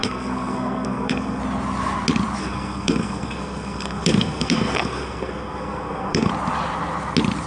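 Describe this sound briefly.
A Motor Mouth consumer firework cake firing a string of shots.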